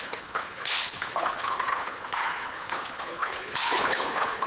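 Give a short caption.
Table tennis rally against a ball robot: a quick, steady series of sharp plastic ball clicks as balls are fed, bounce on the table and are driven back with topspin off a bat with XIOM Janus DF 1.5 rubber on a Hallmark Aurora blade.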